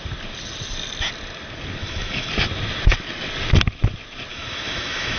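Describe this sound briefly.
Van Staal VS150 spinning reel cranked steadily as a hooked bluefish is retrieved through the surf, a mechanical whirring under wind noise on the microphone.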